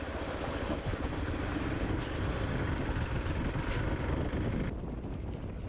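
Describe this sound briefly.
Motorcycle engine running under way, with wind buffeting the microphone.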